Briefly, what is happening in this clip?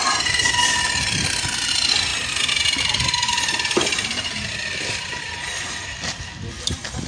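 Bicycle freewheel ticking as the bike coasts, the ratchet's clicking slowing so that its pitch slides downward, over the rumble of tyres on dirt.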